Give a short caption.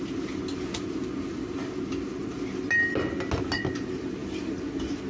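Kitchenware clinking.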